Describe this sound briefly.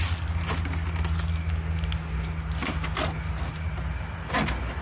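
Plastic grille being pushed and clipped onto an SUV's front end: a string of sharp plastic clicks and knocks, with plastic rubbing and scraping against the bumper in between.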